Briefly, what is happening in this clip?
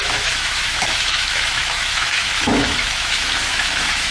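Pineapple, potato and carrot pieces frying in oil in a pan: a steady sizzle.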